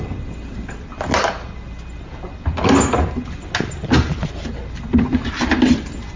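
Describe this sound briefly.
A husky puppy's paws and body knocking and scraping against the plastic inside of an open refrigerator as it climbs in and lies down: about ten scattered short knocks.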